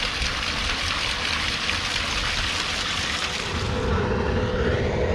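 Steady rushing noise like a mountain stream. About three and a half seconds in it gives way to a deeper rumble with a steady hum.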